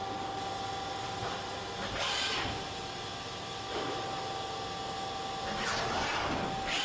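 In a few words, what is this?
machining center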